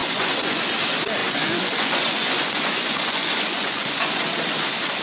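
Golf-ball-sized hail and heavy rain pelting pavement and parked cars: a dense, steady hiss with a couple of sharp knocks of hailstones striking.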